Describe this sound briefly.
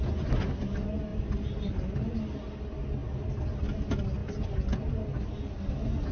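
Caterpillar 320E hydraulic excavator's diesel engine running steadily under digging load, heard from the operator's cab as the boom and bucket work soil.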